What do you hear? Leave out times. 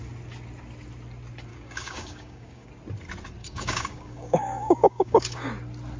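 Heavy rental city bike (Oslo City Bike) ridden over a concrete skatepark: its frame and parts clatter.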